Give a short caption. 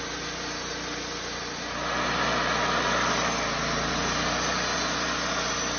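Wood-Mizer LT35HD portable band sawmill running, its gasoline engine steady while the band blade saws through a small pine log.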